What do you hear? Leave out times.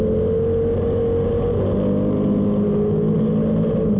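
Dirt-track race car's engine running hard at nearly steady high revs, with small dips in pitch, heard from inside the cockpit.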